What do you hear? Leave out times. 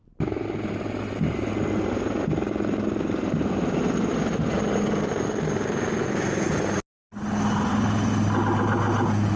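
Military helicopters flying overhead with a steady rotor and turbine noise.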